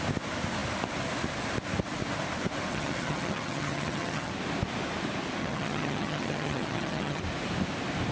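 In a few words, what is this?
floodwater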